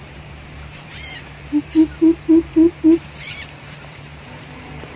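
Greater coucal giving its deep hooting call: a run of six evenly spaced low hoots about a quarter second apart, the first a little lower. A brief high squeaky call comes just before and just after the run.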